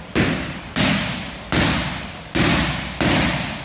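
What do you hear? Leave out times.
Boxing gloves striking padded focus mitts in a steady string of punches.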